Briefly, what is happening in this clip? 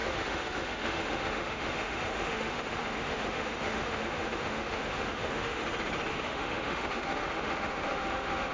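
Diesel-electric locomotive idling steadily at close range: a heavy, even engine rumble with a thin steady whine over it.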